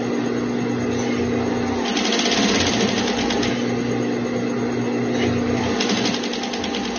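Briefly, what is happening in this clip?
Single-needle sewing machine stitching fabric: a steady motor hum.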